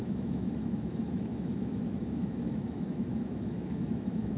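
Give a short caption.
Airbus A330-200 cabin noise in flight.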